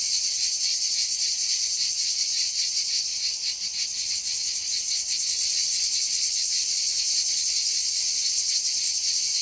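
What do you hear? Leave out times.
Insects chirring in a loud, steady, high-pitched chorus.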